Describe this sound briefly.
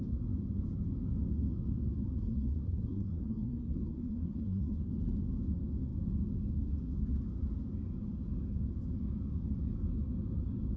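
ALSA coach under way, a steady low rumble of engine and tyre noise heard from inside the cabin.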